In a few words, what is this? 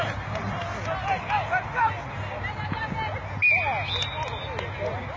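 crowd shouting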